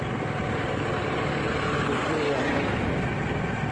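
Steady motorcycle riding noise: the engine running and wind rushing over the microphone, as one even haze at constant level.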